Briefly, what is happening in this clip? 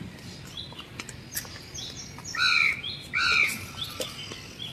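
Birds calling.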